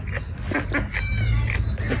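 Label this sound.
chicken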